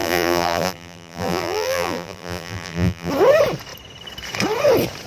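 An animal calling three times, each call a short cry that rises and then falls in pitch, about a second and a half apart, over a faint steady insect trill. A brief rustling hiss fills the first second.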